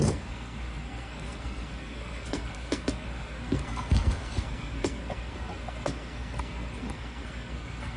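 A single sharp knock just after the start, then scattered light taps and clicks with a soft thump about three and a half seconds in: chipboard pieces and craft tools being handled and set down while a glued chipboard shelf is fitted into a hollowed-out book.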